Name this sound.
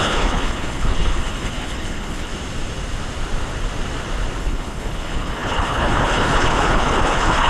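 surf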